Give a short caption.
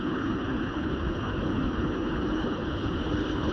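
Steady wind rushing over a camera's microphone during flight under a parachute canopy.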